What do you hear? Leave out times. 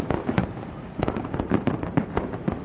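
Fireworks.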